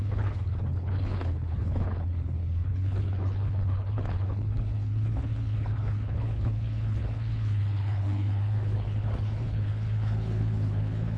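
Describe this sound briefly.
ATV engine running steadily at low trail speed, its pitch easing down and up a little as the throttle changes. Scattered short clatters and splashes come from the tires working through mud and over rocks, with some wind on the microphone.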